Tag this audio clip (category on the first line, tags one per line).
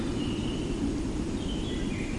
Soundscapes > Nature
phenological-recording
field-recording
natural-soundscape
Dendrophone
sound-installation
artistic-intervention
modified-soundscape
data-to-sound
soundscape
weather-data
alice-holt-forest
nature
raspberry-pi